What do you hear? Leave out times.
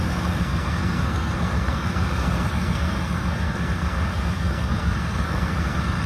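Boeing B-17 bomber's Wright R-1820 Cyclone nine-cylinder radial engines running at a steady idle on the ground after start-up, loud and even.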